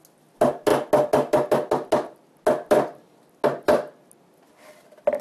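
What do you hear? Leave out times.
Light hammer taps on the wooden tongue-and-groove pieces of a Langstroth beehive bottom board, knocking the glued boards together so they seat tight.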